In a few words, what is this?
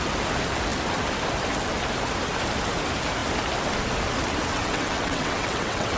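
rain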